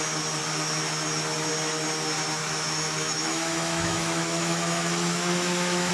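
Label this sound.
propeller motor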